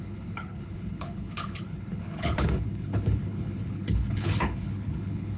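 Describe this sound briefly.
Cooked mussel and cockle shells clattering as they are tipped from a frying pan into a ceramic dish, with a few sharp knocks of pan and crockery.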